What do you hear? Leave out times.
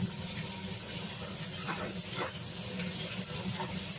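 Cut papaya, potato and green banana sizzling steadily in hot mustard oil in a kadai, with a metal spatula now and then clinking and scraping against the pan as they are stirred.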